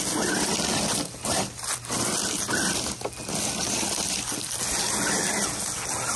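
A 1:10 scale RC crawler pushing through dry brush: a steady rustle of leaves and twigs, with a few sharper snaps in the first half.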